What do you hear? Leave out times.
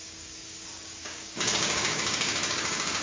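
A power tool runs in two bursts of loud, rapid rattling.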